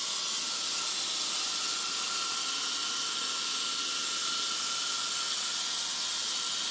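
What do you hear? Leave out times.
Water-cooled diamond blade of a bridge saw grinding steadily through a granite slab: a steady high hiss with a faint whine.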